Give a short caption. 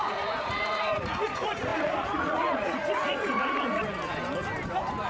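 Football crowd in the stands: many voices shouting and talking at once, none standing out.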